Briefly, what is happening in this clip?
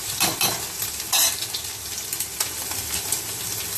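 Steel ladle stirring rice and water in a stainless-steel pressure cooker, scraping and clinking against the pot, with sharp knocks here and there.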